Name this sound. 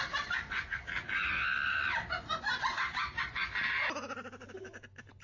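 chicken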